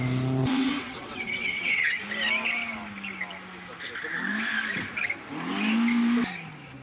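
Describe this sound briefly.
Rally cars driven hard one after another around a tight tarmac course: engines revving up and falling back again and again as they change gear and brake, with tyres squealing as the cars slide through the turns.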